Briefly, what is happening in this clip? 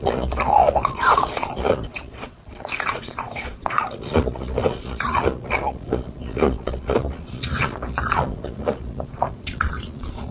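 Chewing and crunching mouthfuls of powdery, slushy ice eaten by the spoonful: a dense, irregular run of small crunches, with a couple of brief lulls.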